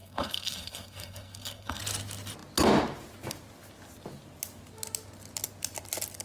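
A lemon half being twisted and squeezed on a plastic hand juicer, with a soft rubbing and crackling. A single sharp knock comes just under three seconds in, followed by sparse small clicks as fingers crack open an eggshell over a bowl.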